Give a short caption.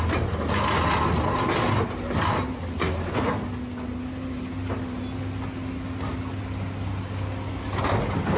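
SANY 21.9-ton hydraulic crawler excavator running under load, with a low diesel rumble and a steady hydraulic whine that drops out now and then as the boom and bucket lever one track off the ground and set it back down. Irregular metallic clanks and knocks come from the tracks and linkage.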